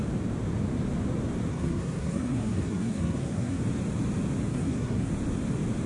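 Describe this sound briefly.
Steady roar of water pouring over a dam spillway.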